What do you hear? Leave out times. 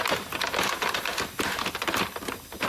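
Plastic engine cover of a Briggs & Stratton Intek V-twin being pressed and fitted into place by hand.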